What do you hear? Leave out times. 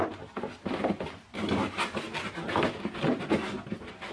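Cardboard boxes and paper packing being handled: irregular rustling, scraping and light knocks as items are pulled out of a shipping box.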